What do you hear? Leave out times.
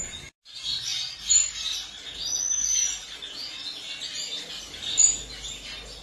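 Small caged aviary birds, finches among them, chirping and twittering in many short high calls.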